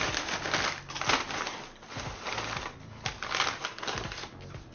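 Crinkling of a plastic snack bag as a hand reaches in for potato snack sticks, mixed with the crunching of the sticks being bitten and chewed: several irregular bursts of crackling.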